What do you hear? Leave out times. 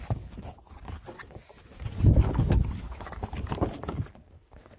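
A plastic door vapor barrier sheet crinkling and rustling in irregular crackles as it is handled and pressed back onto the door's sticky sealant.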